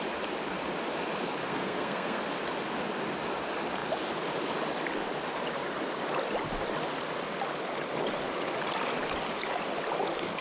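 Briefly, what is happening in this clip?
A flowing river rushing steadily, with a few brief clicks.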